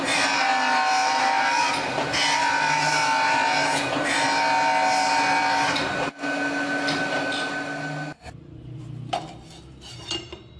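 Surface grinder's abrasive wheel grinding a steel blade: a loud, steady grinding hiss with a hum under it, which cuts off about eight and a half seconds in. A few quiet clicks and knocks follow.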